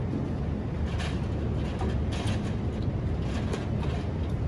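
A heavy truck engine running steadily with a dense low rumble, with several short sharp noises over it, roughly a second apart.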